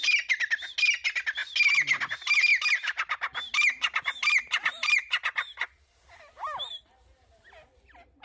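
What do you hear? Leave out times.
Grey francolin calling angrily.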